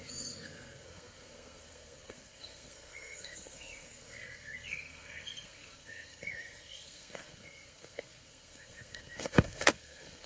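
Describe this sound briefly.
Small birds chirping and calling in woodland, with a low background rumble.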